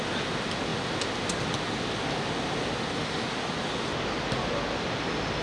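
Steady, even hiss of open-air ambience, with a few faint short clicks about a half to one and a half seconds in.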